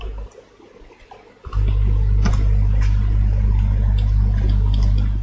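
Scattered clicks of a computer mouse and keyboard. A loud low hum comes in about two seconds in and fades near the end.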